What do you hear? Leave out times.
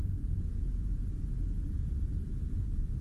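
Steady low rumble of a car's engine and tyres heard from inside the cabin while driving on a snow-covered road, with a few faint short squeaks.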